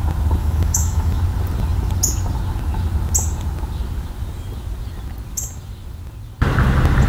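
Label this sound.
bird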